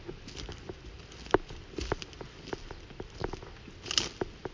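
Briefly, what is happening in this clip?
Footsteps crunching on the pine-wood floor litter.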